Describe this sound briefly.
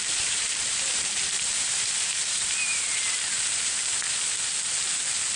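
Thick-cut pork belly sizzling on an iron griddle plate over a wood campfire, with a few sharp crackles scattered through the steady hiss.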